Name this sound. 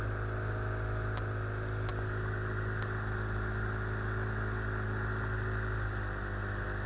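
boat motor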